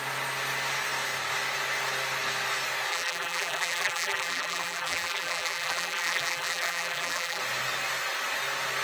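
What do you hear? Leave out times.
Angle grinder grinding rust off steel pipe, a steady high-pitched abrasive whine.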